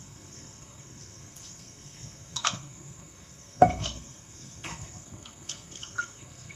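Light clinks and ticks of steel plates and bowls as rice is served by hand, with one louder thump about three and a half seconds in, over a steady high chirring of crickets.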